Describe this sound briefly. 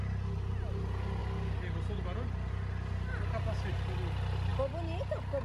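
Triumph Tiger three-cylinder motorcycle engine idling steadily, a low even hum.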